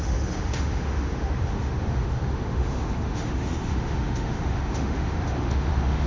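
City street traffic: a steady low rumble of cars on the road, with a few faint clicks.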